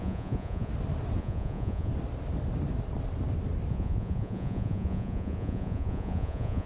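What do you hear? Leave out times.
A car being driven at a steady pace: continuous low road and engine noise with wind on the microphone, unchanging throughout.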